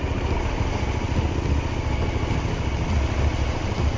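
Suzuki adventure motorcycle's engine running steadily at low throttle while riding slowly through a shallow river ford, with the wheels churning and splashing the water.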